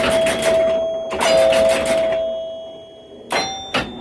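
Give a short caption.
Rebuilt pinball chime box with Gottlieb chime bars ringing: struck chimes ring out clearly among sharp mechanical clacks.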